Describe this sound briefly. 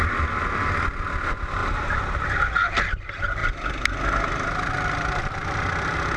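Go-kart engine heard from on board the kart, its pitch rising and falling again and again as it revs out on the straights and drops for the corners, over a steady low rumble.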